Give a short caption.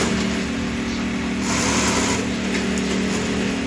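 Steady hum of shoe-factory workshop machinery.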